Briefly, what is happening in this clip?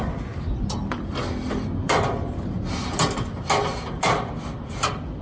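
Aluminium extension ladder being pushed up and adjusted, its sliding section clanking against the rungs in a series of sharp metallic clacks at irregular intervals.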